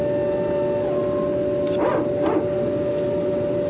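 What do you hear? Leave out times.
Steady cabin hum of an airliner on the ground with its jet engines idling, heard from inside the cabin, with several steady whining tones.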